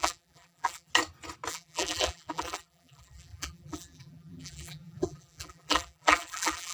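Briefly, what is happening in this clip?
A metal spoon clinking and scraping against a stainless steel bowl while stirring thick pakoda batter, in an irregular run of sharp clinks.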